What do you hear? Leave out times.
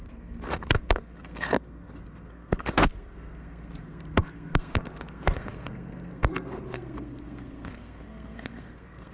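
Irregular sharp knocks, clicks and scrapes from a plastic toy playset and its figures being handled close to the microphone, over a steady low rumble.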